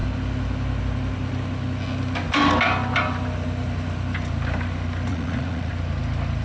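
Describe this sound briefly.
Eurocomach ES28.2ZT mini excavator's diesel engine running steadily as the machine tracks and works its arm.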